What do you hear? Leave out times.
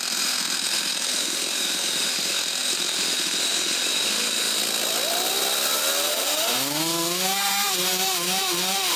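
Homelite 33cc two-stroke chainsaw idling.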